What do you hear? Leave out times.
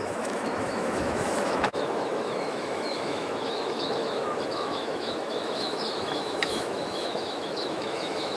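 Outdoor rural ambience.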